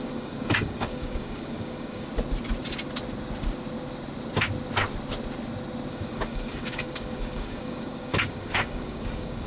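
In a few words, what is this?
pool balls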